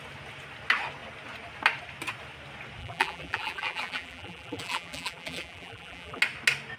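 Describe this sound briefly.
A spatula stirring chicken caldereta in a pot.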